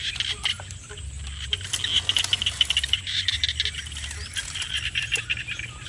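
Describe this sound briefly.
Outdoor ambience with birds chirping on and off, over a low rumble and scattered small clicks and patters.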